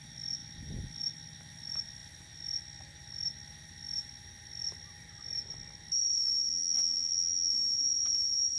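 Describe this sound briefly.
Insects calling in the rainforest.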